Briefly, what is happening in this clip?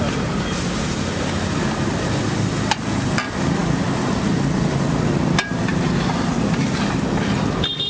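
Egg mixture sizzling on a large flat griddle while a metal spatula scrapes and chops it, with a few sharp clacks of the spatula striking the griddle.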